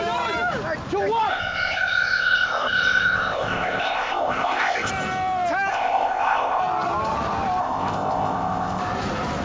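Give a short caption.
People screaming and wailing in terror.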